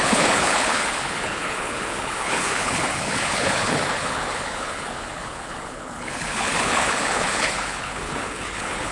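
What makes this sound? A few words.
ocean waves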